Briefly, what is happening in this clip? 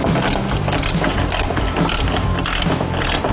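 Ratchet wrench with a 10 mm socket clicking in quick, uneven runs as it backs out a fan shroud bolt.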